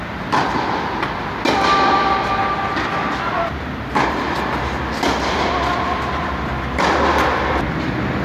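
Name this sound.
tennis ball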